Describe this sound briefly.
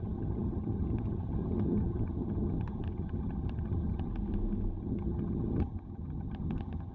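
Cessna 172's piston engine and propeller running steadily, heard inside the cabin as the plane rolls out on the runway after landing and turns off, with scattered light clicks over the drone.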